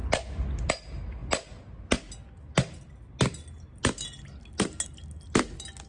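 A coconut shell being struck again and again with a hard tool to crack it open: about ten sharp knocks, a little more than one a second, each with a brief ring.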